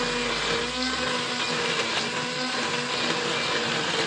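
Electric immersion blender running in a saucepan of shrimp bisque, puréeing the cooked shrimp heads and potatoes: a steady motor hum over the churning of the liquid.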